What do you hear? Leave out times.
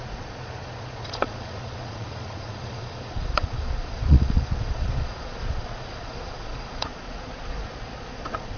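Outdoor insect sound: a steady high thin trill with a low hum, broken by a few short sharp chirps.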